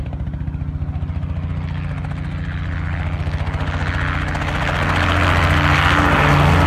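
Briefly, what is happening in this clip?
A small two-bladed crop-dusting helicopter flying low passes, its rotor and engine running steadily.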